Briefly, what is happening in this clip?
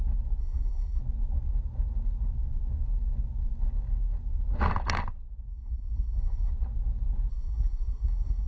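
Steady low road and engine rumble inside a moving car's cabin.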